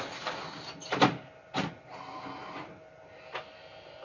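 Large-format printer at work: a run of noise from the machine fades out in the first half second, then a few sharp clicks from its mechanism, two about a second apart and a smaller one near the end, over a faint steady whine.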